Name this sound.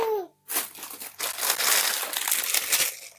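plastic wrapper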